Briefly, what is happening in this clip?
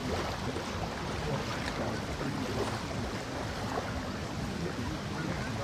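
Steady wind and river water noise at the bank.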